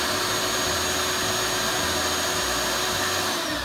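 Shop vac motor running steadily with a high whine, then winding down in pitch about three and a half seconds in as it is switched off.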